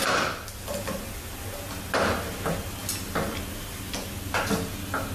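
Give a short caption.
Hand tools working small bolts on a transmission valve body: scattered light metal clicks.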